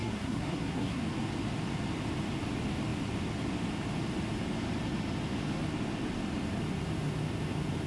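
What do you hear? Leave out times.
Cabin noise inside a taxiing Boeing 777-300ER: its GE90 turbofan engines running at taxi power with the airframe rolling, a steady low-pitched noise that holds an even level throughout.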